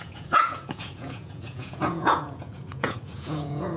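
Dog barking a few times, sharply and loudest about half a second in, then whining with a wavering pitch near the end.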